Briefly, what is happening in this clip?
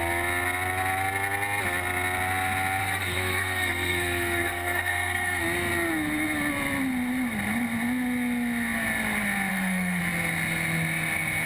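Sport motorcycle engine heard from on board at speed on a race track, its pitch rising and falling as the rider accelerates and slows.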